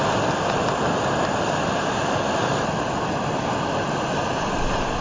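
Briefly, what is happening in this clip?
LPG camping burner running with a steady hissing flame under a titanium pot of water.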